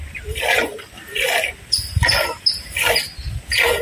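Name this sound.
hand milking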